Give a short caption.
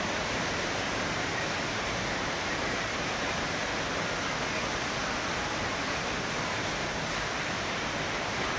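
FlowRider standing-wave machine: a loud, steady rush of pumped water streaming up over the ride surface.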